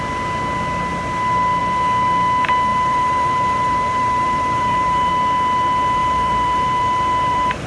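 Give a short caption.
A steady, high-pitched audio test tone modulating a radio transmitter, shown as an envelope on a Heathkit SB-610 monitor scope.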